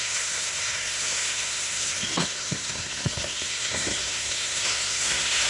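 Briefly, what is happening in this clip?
Ground beef, chopped bacon, green pepper and onion sizzling steadily in a nonstick frying pan.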